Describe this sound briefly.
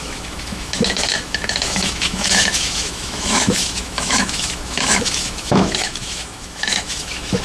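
Gears and crankshaft in a homemade aluminium four-cylinder crankcase turned by hand.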